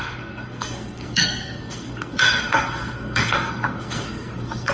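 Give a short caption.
Metal cutlery clinking and tapping against plates and dishes as food is served: about nine sharp, irregular clinks, some ringing briefly.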